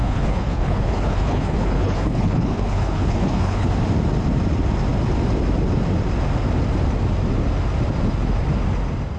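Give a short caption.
A motor vehicle's engine running steadily with a low drone.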